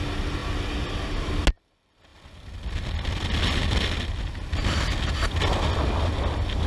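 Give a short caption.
Jump plane's engine and propeller drone inside the cabin with the door open.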